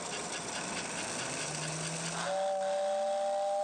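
Dense crowd din of a busy exhibition hall. About halfway through it gives way abruptly to a steady two-note tone, a chord that holds without wavering.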